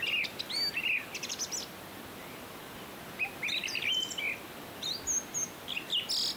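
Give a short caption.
Small birds chirping and trilling, with many short high calls and quick rapid trills following one another, broken by brief pauses.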